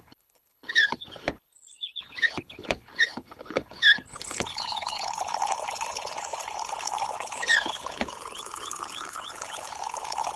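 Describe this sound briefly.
Miniature hand pump worked by hand.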